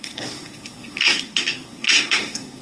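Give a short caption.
Small plastic toy cars clattering on a plastic spiral-ramp race car toy.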